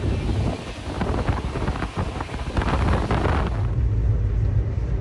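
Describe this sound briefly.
Rushing wind buffeting the microphone at the open door of a fast-running Shatabdi Express coach, with the train's rumble underneath.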